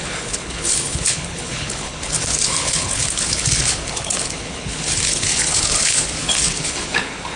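Dry herb sprigs crackling and rustling as a hand picks through them, a scatter of small crisp crackles over a low steady background hum.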